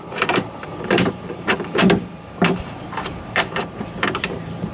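A hand tool clicking as it tightens a bolt fitted with a lock washer and flat washer: about a dozen short, sharp clicks at irregular intervals as the bolt nears tight.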